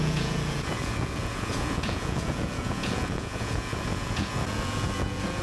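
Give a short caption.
2023 Honda Transalp's parallel-twin engine accelerating hard from a standstill.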